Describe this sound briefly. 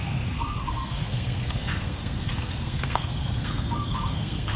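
Outdoor ambience.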